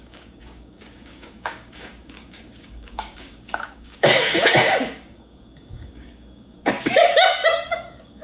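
Small clicks and smacks of crawfish shells being peeled and sucked at the table, then a cough about four seconds in, and a short burst of laughter near the end.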